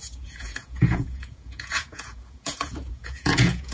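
Foam adhesive strip being handled and peeled from its clear plastic liner: a run of short rustling, tearing strokes with a sharp click a little under three seconds in.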